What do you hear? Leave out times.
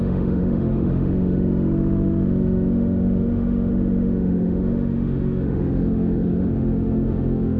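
CFMOTO 850 ATV engine running at a steady, moderate throttle on a dirt trail, heard from the rider's seat. The engine note dips and rises gently a few times as the throttle is eased and opened.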